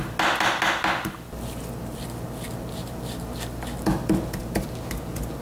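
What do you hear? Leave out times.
Chef's knife chopping raw beef rib meat on a wooden cutting board, mincing it into small pieces.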